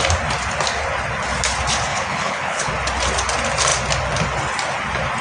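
A large paper instruction pamphlet being handled and folded: soft paper crinkling with scattered light clicks and taps, the sharpest about a second in, over a steady faint hiss.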